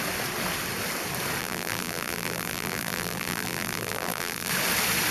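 Fountain water jets splashing onto a wet stone floor, a steady rushing wash that grows a little louder near the end.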